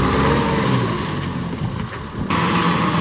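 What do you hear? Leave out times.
Kubota M6040SU tractor's four-cylinder diesel engine running under load while driving a rear rotary tiller through wet, muddy soil. The engine note rises and falls in pitch.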